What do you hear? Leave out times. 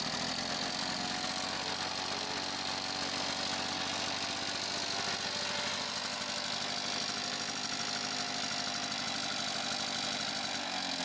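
Victa VC Mustang Mark IV lawnmower's 160 cc two-stroke engine running steadily just after a short pull-start.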